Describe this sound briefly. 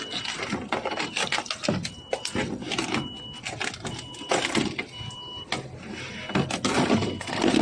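A cracked, perished car dashboard covering crackling and snapping as it crumbles and breaks apart under a hand.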